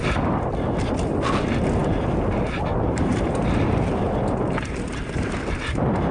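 Wind buffeting the action camera's microphone while an enduro mountain bike's knobby tyres roll over a dirt and gravel trail, with scattered clicks and rattles from the bike.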